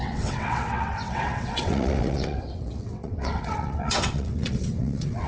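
Work noise on a split air conditioner's outdoor unit as its refrigerant lines are handled, with a sharp metallic click a little after three and a half seconds in.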